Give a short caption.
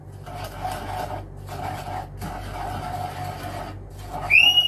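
Wooden spatula stirring and scraping sugar in melted butter around a pan, a steady rasping rub in strokes, with three short high squeaks.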